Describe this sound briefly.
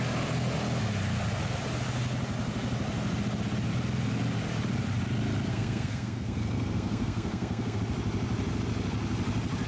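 ATV engine running steadily as it is ridden, a continuous loud drone.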